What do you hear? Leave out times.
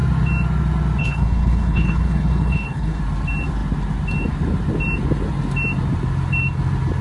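Heavy diesel earthmoving machinery running.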